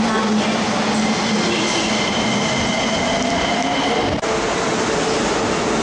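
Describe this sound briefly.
A Keikyū Line electric train running along the station platform.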